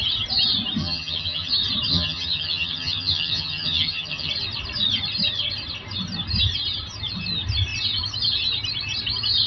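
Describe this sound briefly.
A flock of white-eyes (pleci) twittering together: many rapid, high chirps overlapping without a break, over a steady low hum.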